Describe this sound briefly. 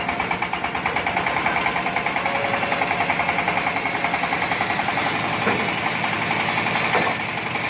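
Homemade engine-driven circular sawmill running and ripping a log lengthwise: a rapid regular engine pulse under a steady high blade whine.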